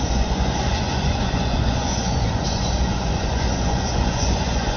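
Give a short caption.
Florida East Coast Railway freight train of tank cars rolling across a railway trestle, a steady rumble of wheels on rail.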